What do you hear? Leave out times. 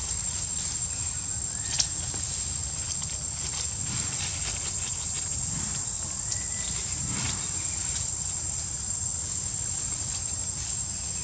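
Steady high-pitched drone of insects in the trees, one unbroken tone, with a few short sharp clicks.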